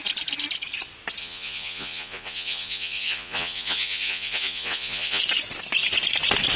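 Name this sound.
black stork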